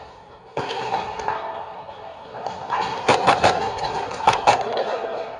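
Airsoft gunshots in a large echoing room: five sharp pops, three in quick succession and then two more about a second later, over a steady hiss of background noise.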